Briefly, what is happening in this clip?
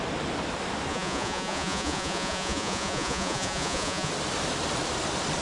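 Steady rush of flowing stream water.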